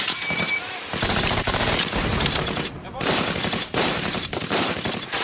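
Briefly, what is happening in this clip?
Battle gunfire: rapid machine-gun bursts mixed with rifle shots, nearly continuous.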